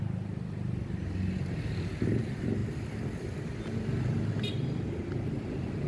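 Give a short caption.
Road traffic.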